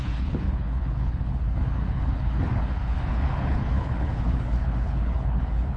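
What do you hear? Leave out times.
Diesel-electric freight locomotives running, a steady low engine drone growing slightly louder as they roll slowly up to couple to the cars.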